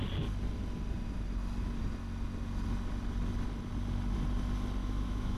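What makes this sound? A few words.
motorcycle engine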